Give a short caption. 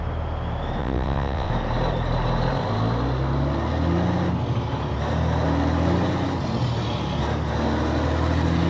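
Cabover semi truck's diesel engine, heard from inside the cab, pulling under load with the engine pitch stepping up and dropping back several times as it is shifted through the gears.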